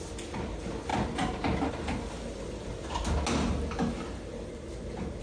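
Light kitchen handling sounds, a few soft knocks and clicks of utensils and containers, with one sharp click about three and a half seconds in.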